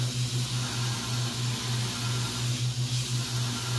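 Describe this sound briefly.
Belt grinder running with a steady low motor hum while a 1095 steel knife blank is ground against the belt, profiling it by stock removal. The higher grinding hiss of steel on the belt swells and drops several times as the blank is pressed on and eased off.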